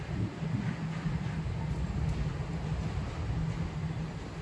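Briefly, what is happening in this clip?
City street traffic noise: a steady low rumble of vehicle engines.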